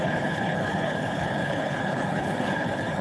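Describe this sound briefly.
High-pressure propane burner under a 60-quart boiling pot, running with a steady, unbroken rushing noise that holds the same level throughout.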